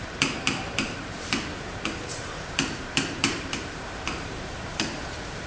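Stylus tip tapping and clicking against the glass of an interactive touchscreen display during handwriting: a run of irregular sharp clicks that stops about four and a half seconds in.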